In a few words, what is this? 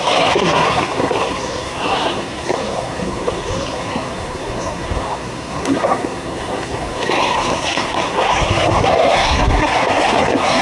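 water splashing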